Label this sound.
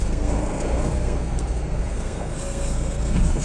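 car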